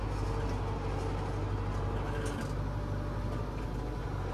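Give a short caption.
Diesel engine of an LS 80 front-loader tractor running steadily, heard from inside the tractor's cab.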